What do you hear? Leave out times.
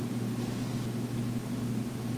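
Steady low hum with hiss: room tone picked up by the recording microphone, with no other sound.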